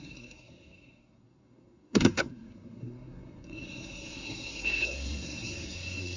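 A 1999 Samsung Voyager 6 SV0844A 5400 rpm hard drive spinning down, its whine falling in pitch and fading almost to nothing. About two seconds in there is a sharp click, then the drive spins up again with a rising whine, and its high bearing whine returns. A short beep sounds about two-thirds of the way through.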